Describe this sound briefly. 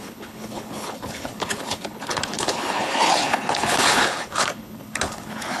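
Clear plastic blister tray and cardboard box packaging being handled.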